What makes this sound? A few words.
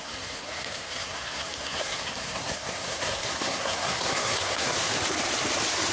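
bulls splashing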